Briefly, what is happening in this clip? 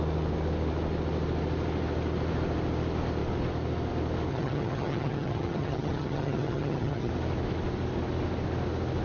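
Peterbilt 362 cabover semi-truck cruising on the highway: steady diesel engine drone and road noise from the cab.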